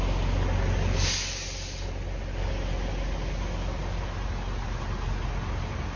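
Semi truck's diesel engine idling steadily, with a short burst of air hissing from the air brakes about a second in.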